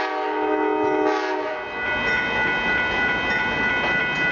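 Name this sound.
train horn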